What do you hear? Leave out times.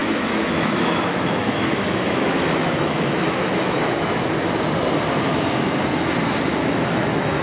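Boeing 737-500 airliner's CFM56-3 turbofan engines at takeoff thrust: a steady, loud jet roar with a low hum and a thin whine running through it as the plane lifts off and climbs away.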